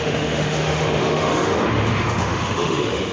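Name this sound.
vehicle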